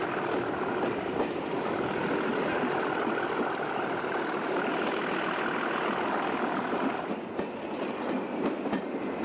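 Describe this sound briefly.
Class 37 diesel-electric locomotive's turbocharged English Electric V12 engine working hard as the train pulls away, the throaty exhaust joined by a turbocharger whistle that climbs steadily in pitch, holds high.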